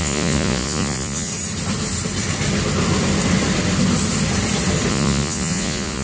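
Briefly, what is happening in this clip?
Double-stack intermodal freight train rolling past.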